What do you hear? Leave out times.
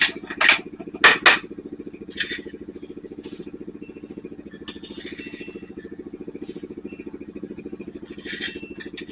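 Scattered light knocks and clinks.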